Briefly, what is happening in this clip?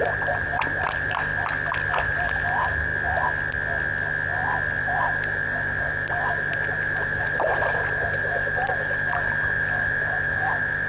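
Frogs calling at a waterhole at night, short croaks and trills over a steady high-pitched drone.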